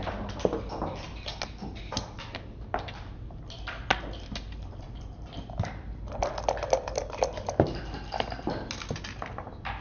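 Backgammon checkers and dice clicking on a wooden-cased board as a move is played: a scatter of light clicks and taps, coming thicker and faster for a few seconds past the middle, over a steady low hum.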